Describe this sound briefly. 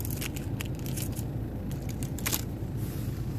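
Close-up chewing and crunching of crackers topped with tuna salad, a steady run of small crackles and clicks, over a continuous low hum.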